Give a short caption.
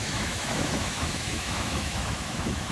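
Surf breaking and washing up a sandy beach in a steady rushing hiss, with wind buffeting the microphone.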